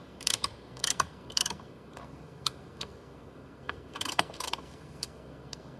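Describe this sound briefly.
Ratcheting clicks of a hand nutsert (rivet nut) setting tool as it is worked to set a nutsert in the sheet-steel A-pillar.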